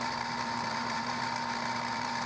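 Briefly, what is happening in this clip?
Small milling machine running with a drill bit boring a 0.204-inch cross hole through the knurled steel nut of a machinist's jack: a steady whine whose pitch shifts a few times.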